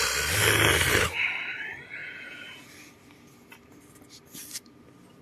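A man's loud, breathy yawn with a low voiced groan, lasting over a second and trailing off quietly. A few faint clicks follow near the end.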